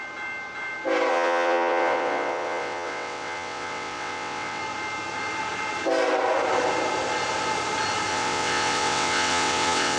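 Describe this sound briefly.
Canadian Pacific coal train approaching at speed, the lead ES44AC locomotive sounding its air horn.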